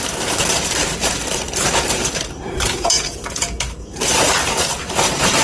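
Rustling and scraping as mixed vegetables are added to and moved about in a cooking pot, with a sharp clink about two and a half seconds in.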